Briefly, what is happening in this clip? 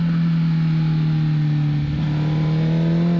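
Honda CBR1000 inline-four engine running under way.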